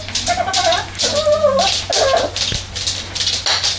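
Belgian Shepherd puppies play-fighting, giving about four short wavering whines and growls in the first half, then a single sharp knock about three and a half seconds in.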